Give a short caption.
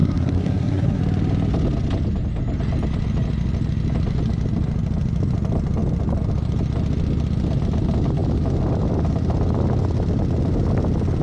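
Kawasaki Vulcan 900's V-twin engine running as the motorcycle cruises at low speed.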